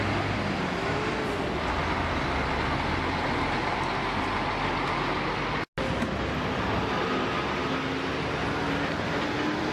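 Roadside traffic noise with heavy-vehicle engines running steadily; one engine note rises slowly near the end.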